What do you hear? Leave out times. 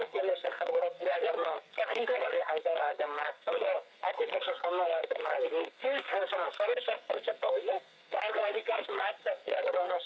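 Speech only: a person talking without a break, the voice sounding thin and narrow, like speech carried over a radio or telephone line.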